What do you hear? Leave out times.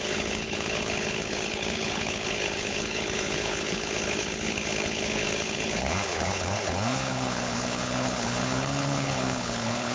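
Stihl MS 280 two-stroke chainsaw pull-started: several short bursts from pulls on the starter.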